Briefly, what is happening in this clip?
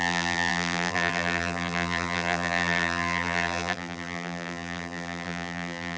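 Engine-driven water pumps running steadily, with a high, even whine over the engine noise.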